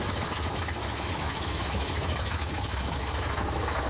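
Big Thunder Mountain Railroad mine-train roller coaster running along its track: a steady, loud, low rumble and clatter from the train.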